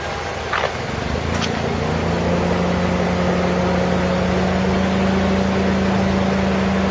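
A motor vehicle's engine hum sets in about a second in and holds steady over a rushing background noise, with a sharp click shortly before it starts.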